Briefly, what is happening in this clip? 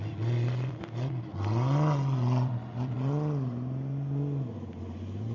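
Off-road buggy's engine revving up and dropping back again and again under load as it drives through mud and over dirt mounds.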